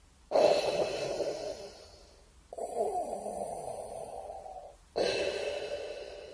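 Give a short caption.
Darth Vader's respirator breathing.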